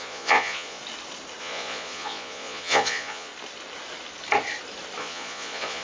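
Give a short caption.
Chef's knife striking a wooden cutting board while chopping curly parsley: four sharp knocks at uneven intervals over a steady faint hiss.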